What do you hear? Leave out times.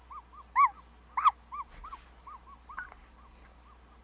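Ostrich chick peeping from inside its pipped egg during hatching.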